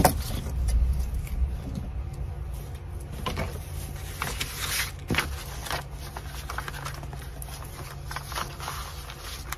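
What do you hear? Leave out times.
Sheets of craft paper being handled and arranged by hand: rustling and sliding, with scattered light taps and clicks.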